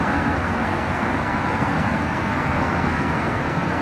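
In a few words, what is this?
traffic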